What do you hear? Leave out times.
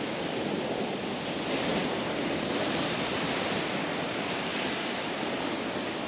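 Surf breaking and washing up and back over a shingle beach.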